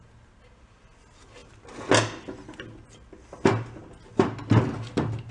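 Metal engine parts knocking and clunking against one another and the workbench, about five sharp knocks in the second half, as a small engine's block and its stuck mounting plate are worked and shifted. A short hiss comes near the end.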